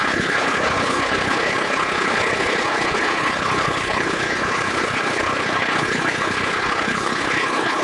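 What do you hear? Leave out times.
Snap-on pneumatic air hammer with a flat pounding bit, rapidly hammering a bump out of 1/8-inch steel held against an anvil, with the struck steel ringing.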